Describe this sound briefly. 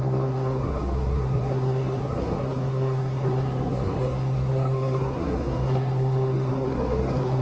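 Motorcycle engine running steadily under way, with a steady low drone and road rumble.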